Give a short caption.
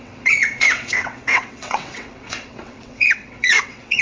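Puppy yipping and whining in short, high-pitched calls that come in quick runs of several, with short pauses between the runs.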